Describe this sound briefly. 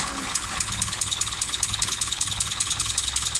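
Opel Kadett 200is fuel-injected OHC four-cylinder engine starting for the first time in two years.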